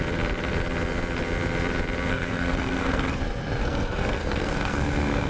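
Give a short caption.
Yamaha RX King's 135 cc two-stroke single-cylinder engine running steadily under way.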